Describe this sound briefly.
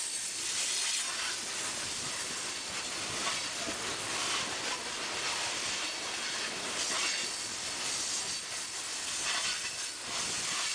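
Freight train hopper cars rolling past at close range: a steady hiss and rumble of steel wheels on rail, with a faint high wheel squeal at times.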